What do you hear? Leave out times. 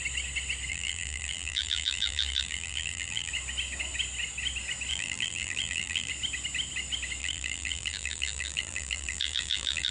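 A swamp chorus of insects: a steady high buzz and a continuous fast pulsing chirp.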